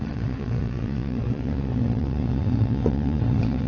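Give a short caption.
Probat Probatino 1 kg coffee roaster running hot with its gas burner lit.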